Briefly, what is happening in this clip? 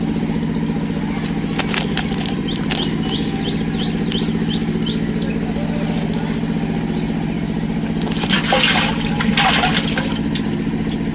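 Cast net and fish being handled by hand as fish are freed from the mesh.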